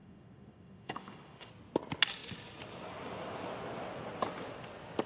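Tennis rally on a hard court: after a hush, a run of sharp, crisp racket strikes and ball bounces, the first about half a second in. A crowd murmur grows louder behind them.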